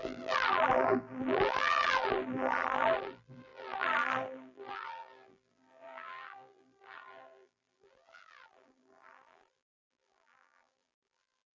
Wobbling Computer Sounds
A wobbly sci-fi soundscape. I hope you like it!
If you want, you can always buy me a coffee. Thanks!
ambiance, atmosphere, noise, soundscape